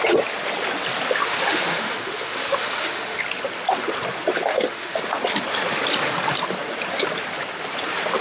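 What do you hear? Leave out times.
Small ocean waves lapping at the shore: a steady wash of water broken by many short, irregular splashes.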